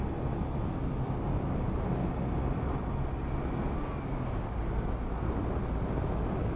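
Motorcycle riding at a steady cruising speed: the engine's steady low drone under a loud rush of wind on the microphone.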